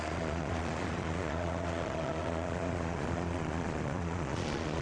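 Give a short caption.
Indoor inline hockey rink ambience: a steady low hum and rushing noise, with a few faint knocks of sticks and puck from play at the far end.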